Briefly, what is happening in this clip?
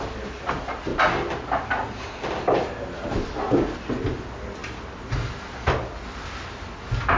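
Reproduction folding field bed's wooden frame being taken down and folded up: a run of wooden knocks and clunks from the rails and joints, starting after a quieter stretch.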